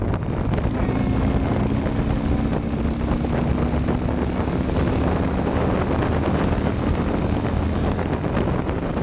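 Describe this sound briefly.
Heavy wind roar on an action-camera microphone on a Harley-Davidson motorcycle at highway speed, with the low drone of the bike and road underneath.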